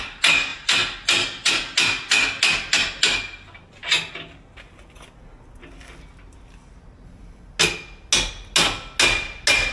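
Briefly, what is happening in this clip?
Hammer striking the collar of an adjustable steel prop (Acrow prop), knocking it up tight under the wall.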